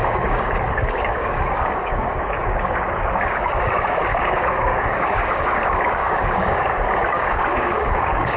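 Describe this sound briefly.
Underwater water noise picked up through a waterproof camera housing: a steady, muffled rush of water moving past.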